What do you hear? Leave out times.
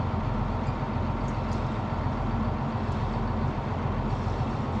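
Circular sawmill machinery running with a steady engine drone.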